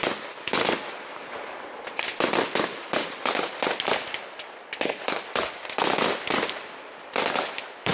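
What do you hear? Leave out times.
A 50-shot, 30 mm fan-pattern brocade firework cake (Angelfire BFC50FANA) firing shot after shot.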